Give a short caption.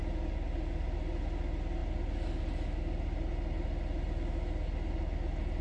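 A steady low mechanical drone, like a motor or engine running.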